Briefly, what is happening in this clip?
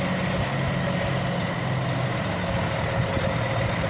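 Caterpillar 3306 inline-six turbo diesel of a Peterbilt 379 semi truck running.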